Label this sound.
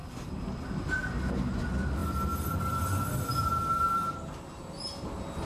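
tram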